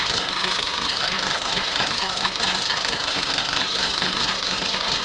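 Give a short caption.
Tractor diesel engine running steadily, fuelled by a blend of 80% jatropha biodiesel and 20% fossil diesel.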